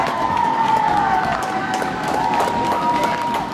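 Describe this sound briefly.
Arena crowd cheering, with several voices holding long shouts over scattered clapping.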